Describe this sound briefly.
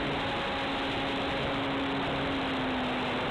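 Electric RC model plane heard from its own onboard camera in flight.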